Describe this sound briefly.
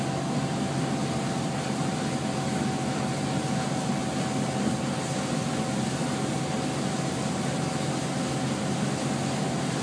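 Motorboat engine running steadily at towing speed while pulling a water skier, with an even hiss of rushing wake water and wind.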